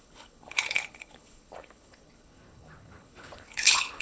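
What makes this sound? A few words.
chewing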